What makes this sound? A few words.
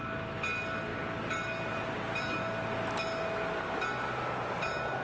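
bell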